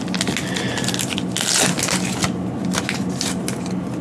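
Foil wrapper of a Panini Mosaic basketball card pack being torn open and crinkled, irregular sharp crackles with a busier burst a little before halfway.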